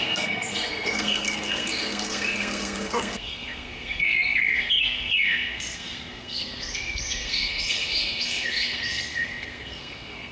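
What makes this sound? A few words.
bird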